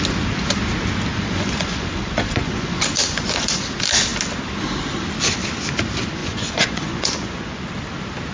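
Scattered light clicks and snaps of baseball trading cards being handled and flipped through by hand, clustered about two and a half to three and a half seconds in, the sharpest about three and a half seconds in.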